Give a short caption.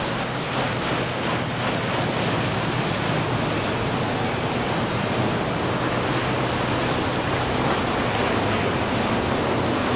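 Outboard motors of center-console boats running at speed through choppy water, mixed with breaking waves and wind on the microphone.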